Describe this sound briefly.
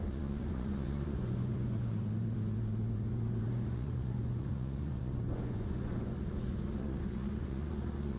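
Sightseeing ship Wonder Naruto's engines running at cruising speed, a steady low drone, over the rush of the propeller wake churning behind the stern.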